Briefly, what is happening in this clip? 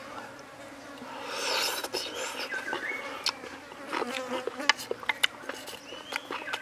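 Steady buzzing of flying insects.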